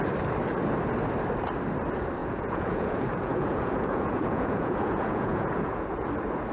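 Sea waves surging and washing against a rocky seawall, a steady rushing surf that slowly eases off.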